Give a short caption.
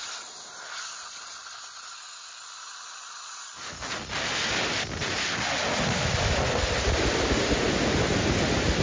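Compressed nitrogen hissing out of a brass blow nozzle into a removed gas-furnace burner tube, blowing out spider webs that were blocking the gas flow.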